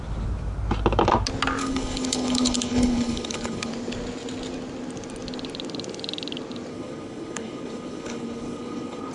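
A plastic funnel is knocked into the engine's oil filler neck with a few sharp clicks. Then fresh engine oil pours from a plastic jug through the funnel, a steady pour with a faint low tone running under it.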